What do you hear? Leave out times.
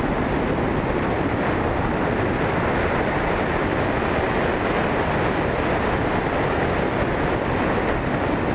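Steady rumble of a vehicle driving on a road, tyre and wind noise heavy on the microphone, with no clear engine note.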